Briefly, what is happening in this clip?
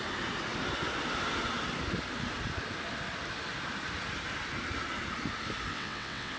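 Freight train of container and tank wagons passing close by.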